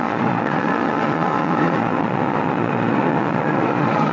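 Yamaha MT-15's single-cylinder engine running at a steady cruise while riding at about 40 km/h, with road and wind noise.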